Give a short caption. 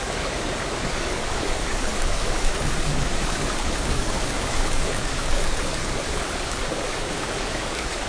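Steady rush of flowing stream water, a continuous hiss-like noise that swells and eases in loudness.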